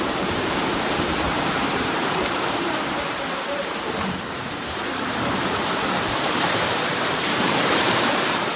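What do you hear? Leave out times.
Water surging back and forth in a narrow rock-walled pool, sloshing and splashing against the rock walls: a seiche set off by the seismic waves of a distant earthquake.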